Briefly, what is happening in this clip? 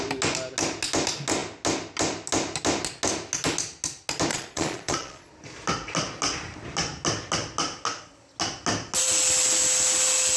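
A table saw runs steadily.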